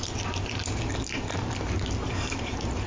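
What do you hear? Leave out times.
A cat chewing dry kibble and freeze-dried chicken pieces.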